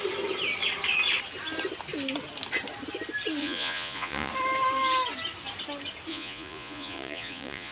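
Domestic pigeons cooing: a string of soft, low coos, with one longer, higher call of steady pitch about five seconds in.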